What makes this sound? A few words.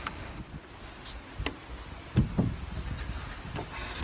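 wooden furniture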